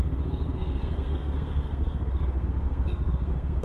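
Low, steady rumble of an idling motorcycle and street traffic. Near the end the Kawasaki ZX-10R's inline-four engine suddenly comes in loud, revving up with a steadily rising pitch as the bike accelerates.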